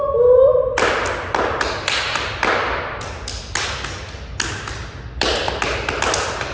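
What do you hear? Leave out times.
Body percussion.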